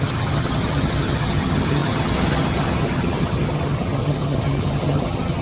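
Ocean surf breaking and washing over a rocky shoreline, with gusty wind buffeting the microphone.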